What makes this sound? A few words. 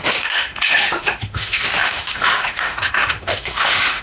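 nori sheet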